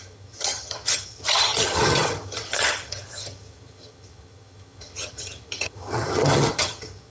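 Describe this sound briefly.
Parchment paper lining a springform pan rustling and crinkling in irregular bursts as hands press plum wedges into the dough, with short pauses between.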